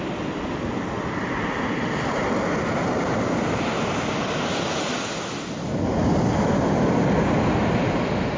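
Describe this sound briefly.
Ocean surf washing on a beach, rising and falling in swells, with wind gusting on the microphone and a few abrupt breaks in the sound.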